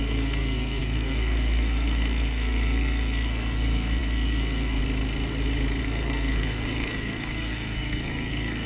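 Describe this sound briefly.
Quad (ATV) engine running steadily as it rides over hard beach sand.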